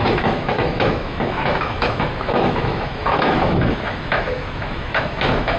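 Irregular light clicks and taps of an LED T8 tube's end pins and plastic end cap in a fluorescent fixture's tombstone sockets, as the tube is seated and twisted into place.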